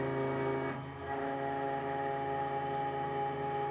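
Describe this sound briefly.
Homemade mini CNC router milling delrin.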